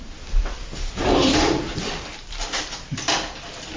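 Clicks, knocks and scraping of a spatula working a mayonnaise-dressed salad in a glass mixing bowl, loudest about a second in and again near the end, with one quiet spoken "okay".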